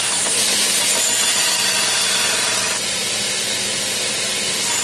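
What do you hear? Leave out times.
Belt grinder running with a steel round-knife blank pressed against the moving belt: a steady grinding hiss over the faint hum of the motor.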